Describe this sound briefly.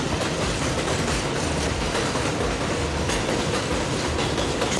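R142A subway train running on a steel elevated line: a loud, steady rumble with the wheels clattering over the rail joints.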